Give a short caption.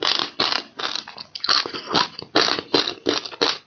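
Ice coated with passion fruit pulp being crunched and chewed close to the microphone.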